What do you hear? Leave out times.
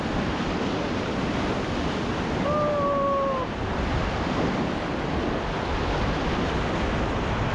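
Rushing whitewater of a river rapid churning around an inflatable raft, a steady, loud roar, with wind on the microphone.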